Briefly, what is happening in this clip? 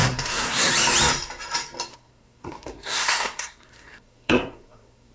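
Cordless drill running in several short bursts, backing screws out of a grab bar's mounting flange.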